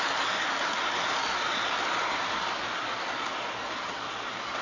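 Model trains running on track: a steady whirring rattle of small wheels and motors with a few light clicks, gradually getting quieter. Most of the noise comes from the larger On30-scale train rather than the quiet-running N-scale set.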